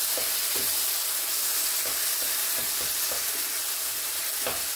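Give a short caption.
Diced tomatoes and green peppers sizzling in oil in a frying pan while a wooden spoon stirs them, with light scrapes and clicks of the spoon against the pan.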